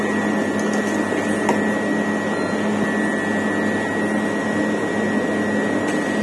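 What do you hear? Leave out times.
Steady machine hum of a cryostat running.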